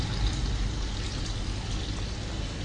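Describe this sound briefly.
Water pouring steadily into the tub of a Samsung 8 kg EcoBubble top-load washing machine as it fills for the rinse cycle.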